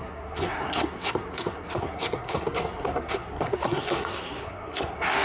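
Kitchen cleaver chopping vegetables on a wooden cutting board: a quick, slightly uneven run of knocks, about four a second.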